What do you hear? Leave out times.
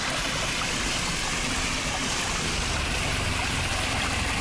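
Shallow rocky creek flowing steadily, water trickling over stones and spilling over a small concrete weir.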